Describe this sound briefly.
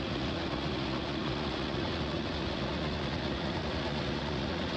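Single-engine light aircraft's piston engine and propeller running steadily while taxiing, heard from inside the cockpit.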